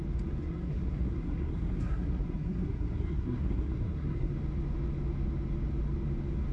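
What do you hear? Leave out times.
Cabin noise of a Boeing 737-800 taxiing after landing: a steady low rumble from its CFM56 engines at idle thrust and the airframe rolling, with a held hum.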